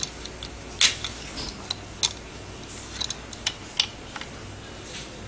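Plastic clicks and snaps of a Transformers Bumblebee action figure's parts being folded and pressed into place by hand: one sharp snap about a second in, then several lighter clicks. A soft rustle of hands on the toy near the end.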